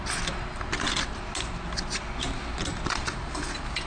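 Hands fitting a split-disc PAS magnet ring and its adapter plate onto a bicycle chainring, making faint, sharp clicks and taps, about half a dozen, as the parts are lined up over the chainring bolts.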